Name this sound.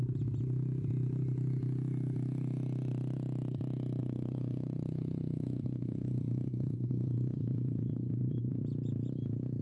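engine drone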